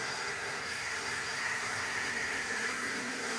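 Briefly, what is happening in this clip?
APR AP73 electric jet cleaner (pressure washer) running steadily while spraying snow foam: a constant motor hum under the hiss of the spray.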